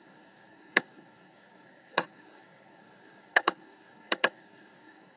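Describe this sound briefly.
Computer mouse button clicks over a faint hiss.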